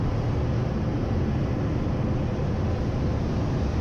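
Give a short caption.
Steady rush of air around an unpowered Schweizer SGS 2-33 glider's cockpit in gliding flight, heavy and low with wind buffeting the microphone, and a faint steady whistle under it.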